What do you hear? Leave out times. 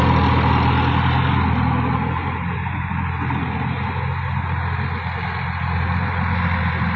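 Sonalika DI-50 RX tractor's diesel engine running steadily under load while driving a rear-mounted rotary tiller through dry soil.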